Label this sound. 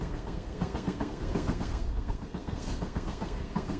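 freight train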